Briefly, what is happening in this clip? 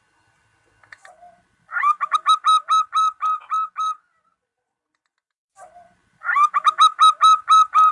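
Female zebra dove (perkutut) calling to a male.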